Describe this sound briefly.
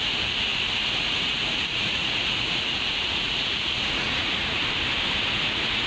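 River water rushing out under the open gates of a barrage and churning downstream: a loud, steady roar of falling, foaming water.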